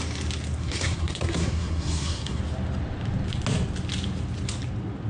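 Cardboard shipping box being cut open with a knife and unpacked: a series of sharp snaps and cracks from the tape and flaps, a tearing rustle, then the crinkle of plastic packaging, with one loud knock about three seconds in.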